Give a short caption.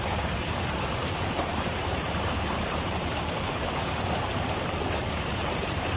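Water rushing out of a freshly unclogged drain outlet in a fast, foaming flow: a steady rushing noise.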